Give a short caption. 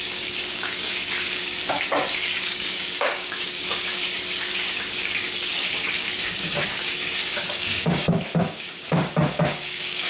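Panko-breaded cod fillets frying in oil in a cast-iron skillet, a steady sizzle.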